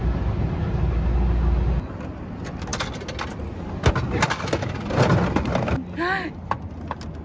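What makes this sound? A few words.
vending machine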